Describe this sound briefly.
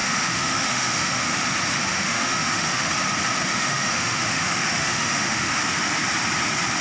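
Water pouring over a concrete weir and churning in the pool below: a loud, steady rush with no let-up.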